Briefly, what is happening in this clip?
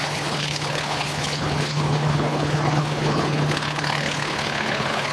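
Wood chipper chipping leafy tree branches.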